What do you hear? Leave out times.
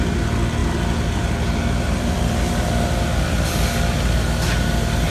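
A truck-mounted engine runs steadily at an even pitch under a constant hiss. A few short bursts of high noise stand out now and then.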